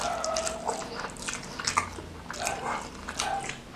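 Close-miked chewing and biting of a mouthful of spicy fried noodles and rice eaten by hand: irregular wet mouth smacks and crackles.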